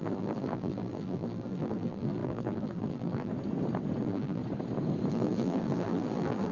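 Wind buffeting the microphone of a handcycle in motion: a steady, loud, rough rush that grows slightly louder near the end.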